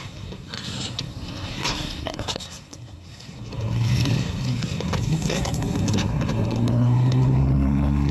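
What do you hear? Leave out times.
Car engine and road hum heard from inside the cabin.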